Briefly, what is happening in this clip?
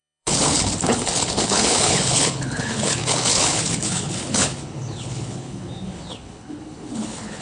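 Plastic courier pouch crinkling and rustling as it is torn open and a cloth dress is pulled out and shaken.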